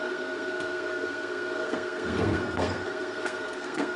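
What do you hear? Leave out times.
Stick (MMA) arc welding on thin steel sheet: the arc crackles and sizzles in two short tack welds.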